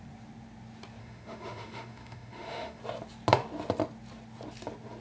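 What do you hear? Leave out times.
Handling noise.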